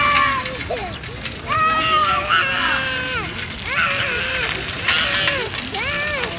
Tempelhofer Feld, Berlin, Deutschland - entrance area south east
summer evening ambience at the south east entrance to the Tempelhof field. lots of activity, bikers, runners, pedestrians, a little girl is crying like hell because her family left her behind.
(SD702, AT BP4025)
Berlin, Germany, 21 August 2012